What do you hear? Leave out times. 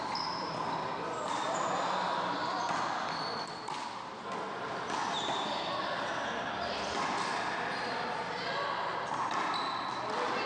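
A wall-ball game on an indoor handball court: the rubber ball repeatedly smacks off the wall and floor, with players' voices, all echoing in the large hall.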